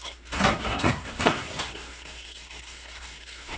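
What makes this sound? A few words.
tap water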